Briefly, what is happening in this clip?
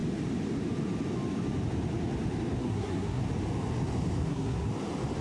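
Big ocean waves breaking on a sandy beach in a loud, steady rush, with wind buffeting the microphone.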